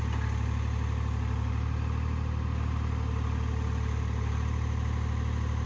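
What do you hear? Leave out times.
Skid loader engine running steadily at a constant speed, with a few light clicks over it.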